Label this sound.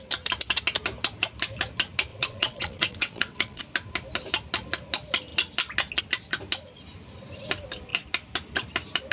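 spoon tapping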